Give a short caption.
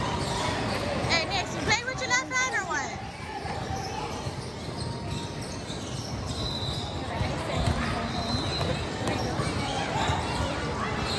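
Basketball bouncing on an indoor court during a youth game, with short high squeaks and indistinct voices and shouts from players and spectators.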